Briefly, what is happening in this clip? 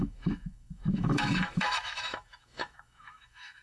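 Hard plastic clicking and scraping as pliers grip and squeeze the peg joint of a gun-turret mount on a 1988 G.I. Joe Cobra BUGG toy, working it loose from the hull. Short irregular clicks.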